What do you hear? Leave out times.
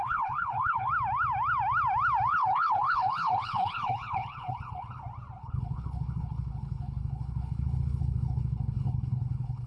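An emergency vehicle's siren in a fast up-and-down warble grows steadily louder.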